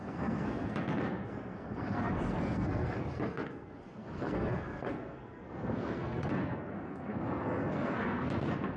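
Aerial fireworks show in full barrage: shell bursts follow one another in a continuous rumble, with sharper, louder bangs every couple of seconds.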